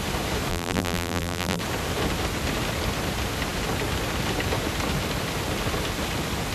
Sound effects > Natural elements and explosions
Rain hitting car
Light rain hits a car.
rain, weather